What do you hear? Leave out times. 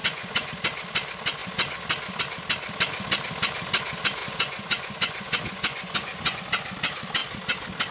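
The 16 hp gasoline engine of a 1907 Waterous horse-drawn fire engine running steadily to drive its pump.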